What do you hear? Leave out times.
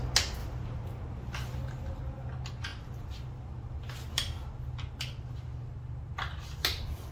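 Scattered sharp metallic clicks and clinks of a hand ratchet with an M10 triple-square bit undoing bolts on the front of a VW 2.0 TDI engine to take off the water pump, irregularly spaced, over a low steady hum.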